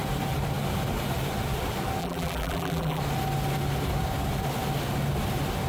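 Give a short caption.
Regal powerboat's engine running steadily under way: a low, even drone with a fainter higher whine, over the rush of wind and water.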